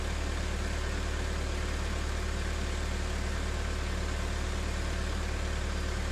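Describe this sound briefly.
A heavy engine idling steadily.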